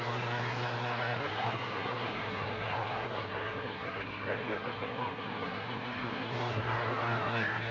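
CB radio receiving long-distance skip on channel 28: loud, steady static with faint, garbled voices of distant stations breaking through. A low hum runs under it and drops out for a few seconds midway.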